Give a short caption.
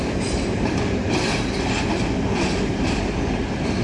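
Carriages of a Class S11 diesel multiple unit rolling slowly past, with a steady rumble and the wheels clacking irregularly over rail joints and points.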